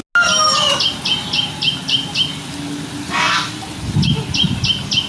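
Birds calling in the background. The sound cuts out for an instant near the start, and a call follows. Then come two runs of short, evenly spaced high notes, about four a second, with a few soft knocks from handling in between.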